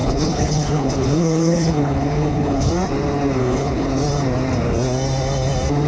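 Koshine XN 105 pit bike's small single-cylinder engine running under way, its pitch dipping and rising a few times as the throttle changes, with wind noise on the microphone.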